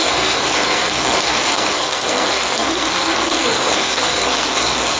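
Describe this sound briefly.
Continuous MIG welding arc sizzling as sheet metal is welded, a steady hiss with no clear breaks.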